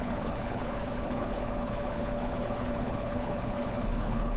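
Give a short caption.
Steady room tone: a low, even hum with a faint constant whine.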